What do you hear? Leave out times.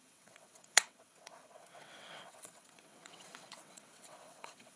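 Plastic case of a TomTom XL GPS unit being handled and pressed together by hand.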